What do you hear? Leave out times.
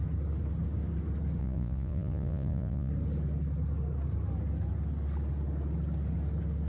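A boat's engine running steadily with a low hum, mixed with water splashing alongside the hull.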